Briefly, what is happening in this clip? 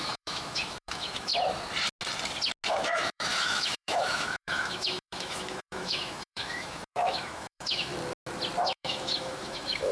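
Birds calling.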